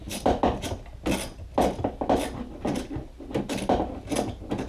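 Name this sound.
ratchet wrench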